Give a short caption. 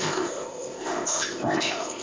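Close-miked eating sounds: chewing and crunching of fried food, with clicks of a fork against the plates and board scattered throughout.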